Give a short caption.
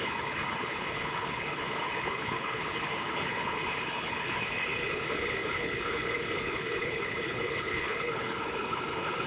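Hand-held hair dryer running steadily.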